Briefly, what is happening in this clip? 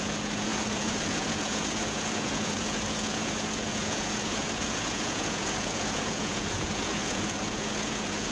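Heavy downpour on a moving car, heard from inside through a dashcam on the windscreen: a steady hiss of rain and wet-road tyre noise over engine sound, with a steady low hum underneath.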